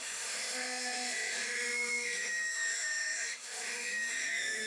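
Dremel rotary tool on a flexible shaft running at a medium speed setting, its wood side-cutting bit routing into the wooden nose of a model airplane. The motor whine is steady and dips briefly about three seconds in.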